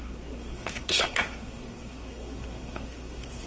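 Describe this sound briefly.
Plastic bag of shredded cheese crinkling close to the microphone as it is handled and shaken over a plate of fries.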